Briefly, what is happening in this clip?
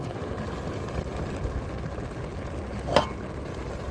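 A utensil stirring food in a metal pan over a steady hiss, with three sharp knocks of the utensil against the pan.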